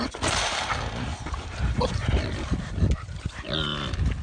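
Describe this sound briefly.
Alaskan malamute panting and pigs grunting through a pen fence.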